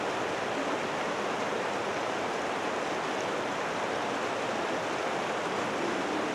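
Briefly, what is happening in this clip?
Steady rushing noise like running water throughout.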